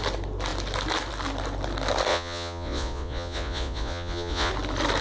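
Plastic packaging bag crinkling in irregular bursts as it is handled and pulled open by hand.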